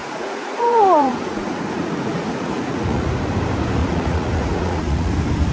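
Whitewater rapids of a rocky river gorge rushing steadily. About half a second in, a short pitched call glides downward over the water.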